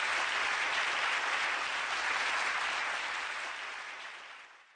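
Theatre audience applauding at the close of a performance, steady at first, then dying away over the last couple of seconds.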